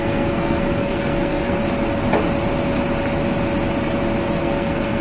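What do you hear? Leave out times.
Steady mechanical hum with a constant mid-pitched whine.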